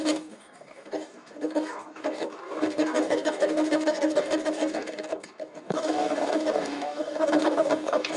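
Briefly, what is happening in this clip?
Wide-bladed hand saw cutting through hardwood keys set in a pine cabinet's corner joint, trimming them flush.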